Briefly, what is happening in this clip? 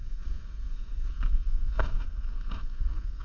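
Rustling and handling noise as a deer-hunting gun is raised.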